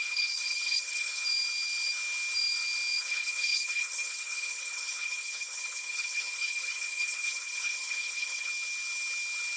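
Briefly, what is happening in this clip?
HTM1325 CNC router's HQD spindle running at speed, a steady high-pitched whine over a hiss, as its bit carves a relief into an MDF panel.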